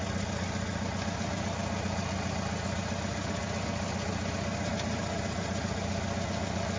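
Air-cooled Volkswagen Beetle flat-four engine idling steadily as it warms up.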